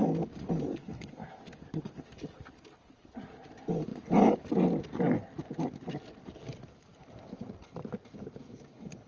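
Baby raccoons crying in quick repeated calls, in two bouts: the first near the start, and a louder one from about three and a half to five and a half seconds in.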